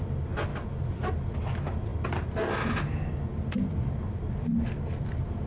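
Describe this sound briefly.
A trading card being slid into a clear plastic sleeve and top loader: light plastic scuffs and clicks.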